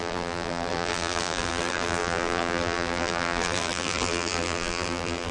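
Sea water washing against a concrete breakwater, with a hooked fish splashing at the surface; the splashing water grows louder about half a second in.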